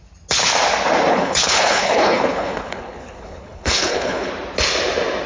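Two pairs of shotgun shots. A loud pair comes about a second apart, then about three seconds later a quieter pair, also about a second apart. Each report trails off in a long rolling echo.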